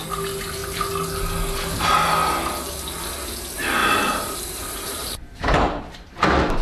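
Tap water running into a bathroom sink, with splashing that swells twice. Near the end the running water cuts off and two short, louder noises follow.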